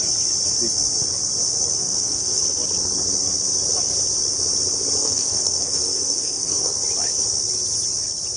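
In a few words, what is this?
insects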